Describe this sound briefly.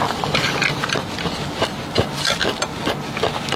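Small metal spoon scraping roasted beef bone marrow out of a split bone, with close-up mouth sounds of eating and many short sharp clicks.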